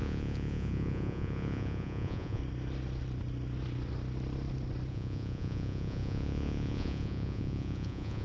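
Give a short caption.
Quad bike (ATV) engine running steadily while being ridden.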